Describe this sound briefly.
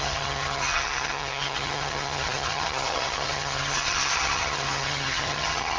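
A freediver taking loud, forceful breaths through the open mouth, hyperventilating before a breath-hold.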